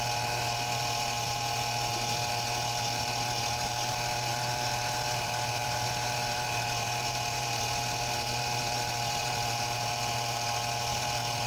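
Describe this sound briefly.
Model chairlift running: the steady whir and hum of its small electric drive motor, with the haul cable running over the tower's sheave wheels.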